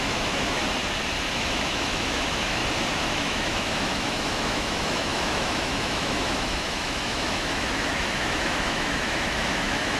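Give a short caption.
Iguazu Falls roaring: a massive volume of water plunging into the gorge, heard close up as a steady, dense rush.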